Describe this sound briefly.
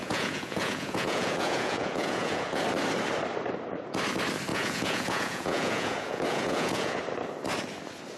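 100-shot firework cake (Zena "Asiatic Cheetah") going off.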